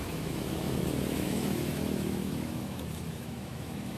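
Street traffic: a passing motor vehicle's engine, loud at first and fading gradually away.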